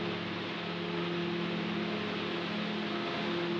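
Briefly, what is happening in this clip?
7-ply corrugated cardboard production line running: a loud, steady machine drone with several low hums.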